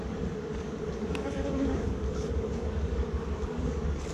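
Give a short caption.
Honey bees buzzing in a steady hum around a hive that is opened up and being taken apart, the colony disturbed by the handling.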